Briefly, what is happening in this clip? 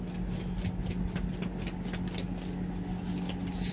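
Water from a garden hose spray nozzle hitting an LM7 5.3-litre cast-iron LS engine block in a steady hiss of spray and splashing.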